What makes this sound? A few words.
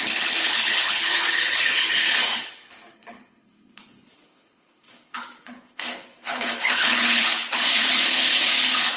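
power tool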